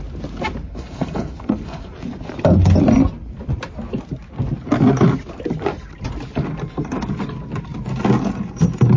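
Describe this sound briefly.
Small metal items jangling and clinking as gear is handled, keys or a lock among them, with several louder knocks and clatters spread through the stretch.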